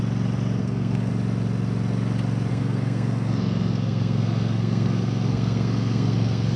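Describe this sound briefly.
Cub Cadet XT1 LT46 riding lawn mower's engine running at a steady, unchanging speed.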